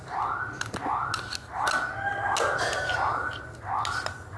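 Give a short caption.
Small clicks and knocks of the plastic casing and parts of a mini nano mist sprayer being handled and fitted back together.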